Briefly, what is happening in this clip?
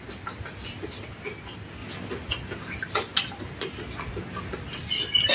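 Close-up chewing of crispy fried tofu, heard as faint scattered crunches and small clicks.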